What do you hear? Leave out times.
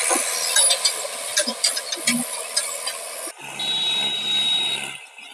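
Mahindra 575 DI tractor's diesel engine pulling a heavily loaded trolley, running steadily under load.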